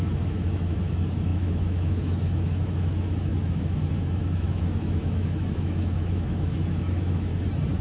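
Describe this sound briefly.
SunRail commuter train in motion, heard from inside the passenger coach: a steady low rumble that keeps an even level throughout.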